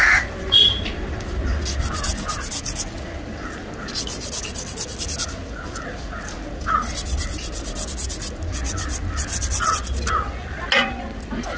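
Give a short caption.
A knife blade scraping the scales off a whole fish in repeated rasping strokes, with a few sharp knocks of the blade.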